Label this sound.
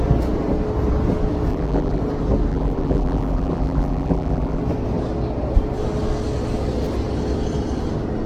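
street ambience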